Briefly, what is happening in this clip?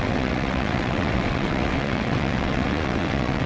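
Steady, loud rush of the Savica waterfall plunging into its pool, heard close up.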